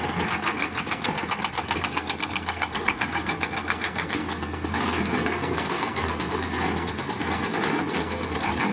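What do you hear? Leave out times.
Excavator-mounted hydraulic rock breakers hammering rock in a fast, steady pounding over the running diesel engines of the excavators.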